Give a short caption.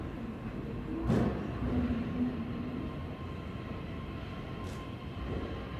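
JR East E131-1000 series electric train rolling slowly into the platform and braking to a stop.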